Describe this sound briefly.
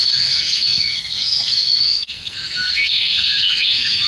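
A large flock of birds in bare treetops, many calling and singing at once in a dense, continuous chorus of chirps.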